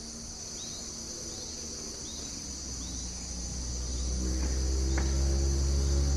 中豐公路, Shitan Township, Miaoli County - motorcycle and bird
Birds sound, Holiday early morning, Very heavy locomotives on this highway, Binaural recordings, Sony PCM D100+ Soundman OKM II
Shitan Township, Miaoli County, Taiwan